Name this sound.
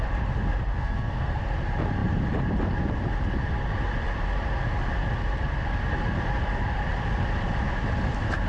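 wind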